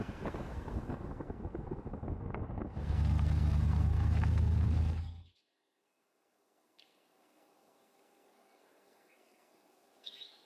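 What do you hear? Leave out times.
Kia Stinger GT1's 3.3-litre twin-turbo V6 and road noise while driving.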